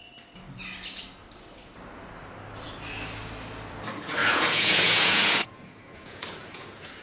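A loud rush of running water, like a flush or a tap turned full on, starting about four seconds in, lasting about a second and a half and cutting off suddenly. Faint household sounds come before it.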